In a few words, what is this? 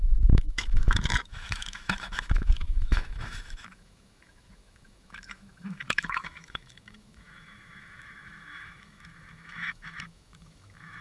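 underwater camera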